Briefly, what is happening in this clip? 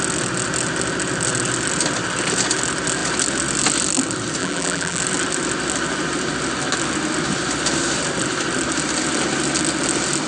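Land Rover Defender's engine running as it crawls over rough dirt tracks, heard from inside the cab, with scattered clicks and rattles from the body.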